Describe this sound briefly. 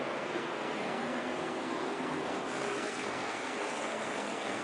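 A pack of street stock race cars lapping the track, their V8 engines running hard together in a loud, steady, unbroken din.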